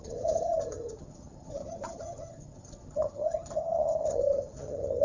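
Spotted dove cooing: a run of low coos, each rising briefly and then falling, repeated every second or so, with faint chirps from other birds behind.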